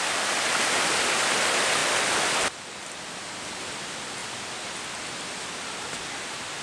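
Shallow mountain river rushing over rocks, a steady rushing noise; about two and a half seconds in it cuts off abruptly to a quieter, steady rush.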